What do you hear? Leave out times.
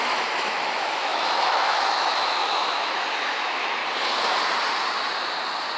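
Steady hiss of passing street traffic, swelling and easing slightly a few times.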